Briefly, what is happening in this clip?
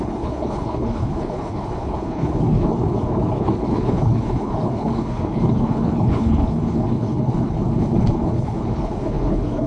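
Car running at road speed of about 60 km/h, heard from inside the cabin: steady engine and tyre noise, with occasional small clicks and rattles.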